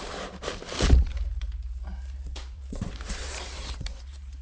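Brown kraft packing paper rustling and crinkling as it is handled close to the microphone, with one dull thump about a second in.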